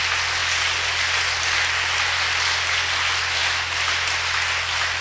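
Church congregation clapping their hands together in steady, sustained applause as a clap offering, with a faint low steady hum underneath.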